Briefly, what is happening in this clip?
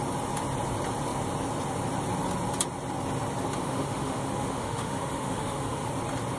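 Truck engine idling steadily while the truck is towed slowly by a strap.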